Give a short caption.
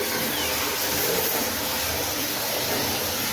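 Steady hissing background noise.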